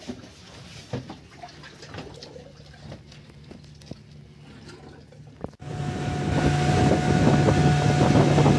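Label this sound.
boat engine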